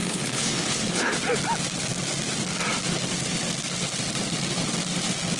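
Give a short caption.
Christmas tree burning in a metal fire pit: a steady hiss full of sharp crackles and pops.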